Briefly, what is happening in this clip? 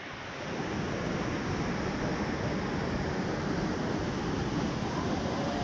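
A small waterfall splashing steadily into its plunge pool, a continuous rushing of water.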